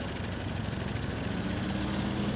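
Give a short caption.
Studebaker Flight Hawk engine running at low speed as the car is driven across gravel, with tyres crunching on the stones.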